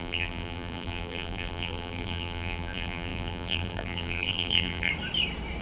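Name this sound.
bird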